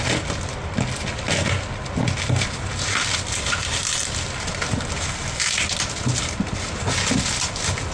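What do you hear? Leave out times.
Plastic courier mailer being opened by hand: irregular crinkling and crackling of the plastic as it is pulled apart.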